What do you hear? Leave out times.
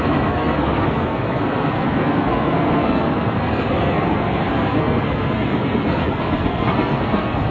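Freight train of autorack cars rolling past: a steady, loud noise of steel wheels running on the rails.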